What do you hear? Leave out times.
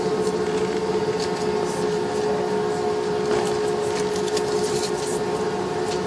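Airbus A340-600's four Rolls-Royce Trent 500 jet engines heard from inside the cabin: a steady hum with a constant tone, scattered light clicks and rattles as the aircraft rolls on the ground.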